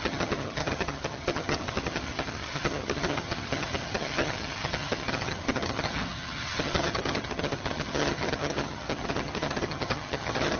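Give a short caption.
Aerial fireworks display: shells launching and bursting in a dense, continuous barrage of overlapping bangs.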